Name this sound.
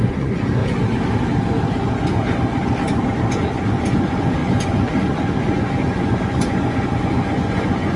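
diesel locomotive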